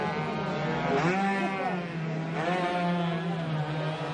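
Road-race motorcycle engines revving, rising and falling in pitch about three times over a steady engine drone.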